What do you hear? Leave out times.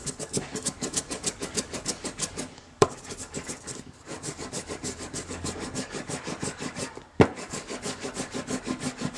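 Hand roller (brayer) rolling printing ink out across a wooden tabletop, back and forth: a continuous rubbing with a rapid fine crackle.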